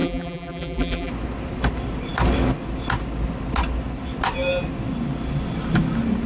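Keys pressed on an ASUS laptop's keyboard: a handful of separate key clicks, four clearer ones in the middle coming about two-thirds of a second apart.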